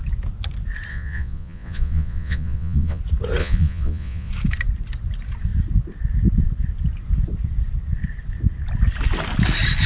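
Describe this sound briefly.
Wind buffeting a cap-mounted action-camera microphone, a steady low rumble, with scattered light clicks and knocks from gear on the kayak.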